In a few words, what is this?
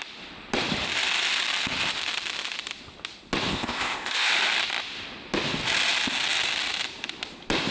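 fireworks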